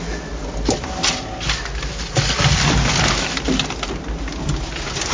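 A few sharp clicks and knocks over a steady low rumble, the sharpest one near the end.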